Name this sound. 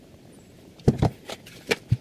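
knife sharpening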